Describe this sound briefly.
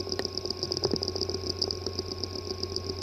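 Hard drive with a physically damaged disk assembly running: a steady buzz with a rapid pulse, broken by scattered sharp clicks.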